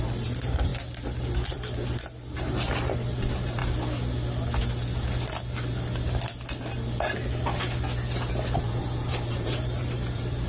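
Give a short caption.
Cleaver chopping through a lobster onto a plastic cutting board: irregular sharp knocks and cracks, with a steady low hum underneath.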